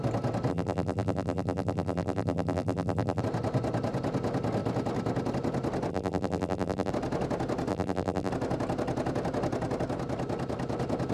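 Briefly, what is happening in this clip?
Brother PE800 embroidery machine stitching at speed: a rapid, even rattle of needle strokes.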